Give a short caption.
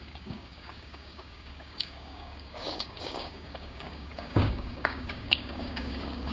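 Close-miked eating of wide, oily spicy noodle sheets.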